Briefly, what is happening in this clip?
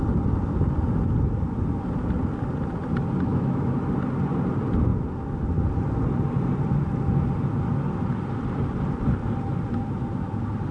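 Bombardier Q400's two Pratt & Whitney PW150 turboprops and propellers running at climb power as the plane climbs away.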